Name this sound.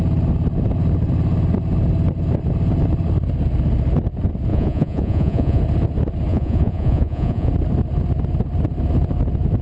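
motorcycle engine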